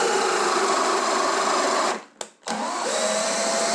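Cordless drill-driver turning a machine tap into the end of an aluminium extrusion profile, cutting a thread. It runs in two stretches of about two seconds, with a brief stop a little over two seconds in, and the motor's whine rises slightly in the second run.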